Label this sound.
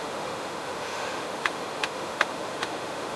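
ticks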